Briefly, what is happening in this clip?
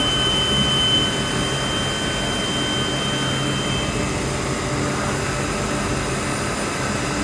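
Steady machine hum of a running wire-cut EDM machine.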